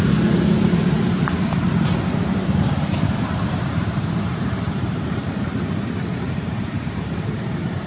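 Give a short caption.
Steady low rumble of motor traffic in the background, swelling and fading slowly.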